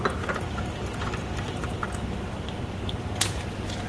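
Light clicks and taps of glass shake flasks being handled on a lab bench over a steady low room hum, with one sharper click about three and a half seconds in.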